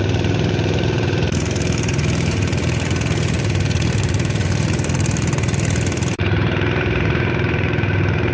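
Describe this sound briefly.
Small fishing boat's engine running steadily under way, over a hiss of rushing water.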